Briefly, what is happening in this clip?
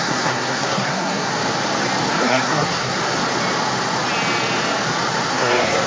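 Steady busy city-street ambience: a continuous wash of traffic with crowd chatter in the background.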